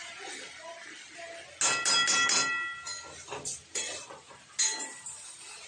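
Metal spatula stirring cooked greens in a steel pan, striking the pan: a quick run of about four ringing clanks about two seconds in, then a few lighter knocks.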